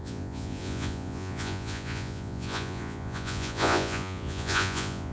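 Dry cast sand-cement cylinders crumbling as they are crushed in the hands: gritty crunching and crackling, with powder pouring. The loudest crunches come about three and a half and four and a half seconds in.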